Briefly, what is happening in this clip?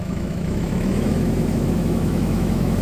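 JCB 3DX backhoe loader's diesel engine running loud and close while the machine works, its revs rising and falling.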